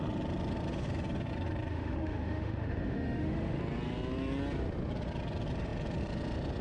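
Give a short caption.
Dirt bike engine running as it is ridden, its pitch rising and falling repeatedly as the rider revs and eases off, with other bikes and ATVs nearby.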